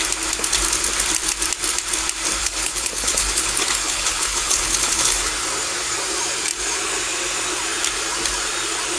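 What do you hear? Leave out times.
RigidBot 3D printer running a print: a steady fan hiss and the whir of stepper motors as the print head moves.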